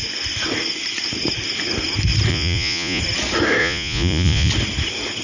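Steady high-pitched chorus of night insects, with faint low thumps throughout and a short faint call about three and a half seconds in.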